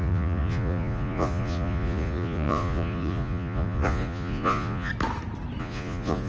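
Pickleball paddles striking a hard plastic ball in a rally: a string of sharp pops, irregularly about a second apart, the loudest nearly three seconds in.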